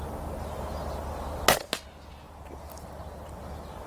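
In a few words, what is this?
rifle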